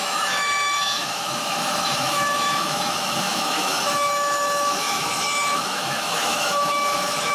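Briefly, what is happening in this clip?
CNC router spindle whining at a steady high pitch as its bit carves a relief pattern into a wooden board, over a hiss of cutting.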